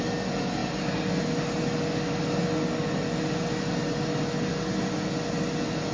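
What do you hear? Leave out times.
Steady machine-like hum with a faint steady tone, holding at one level.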